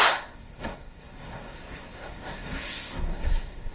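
A single sharp slap-like impact just after the start, then faint scattered knocks and a low rumble near the end.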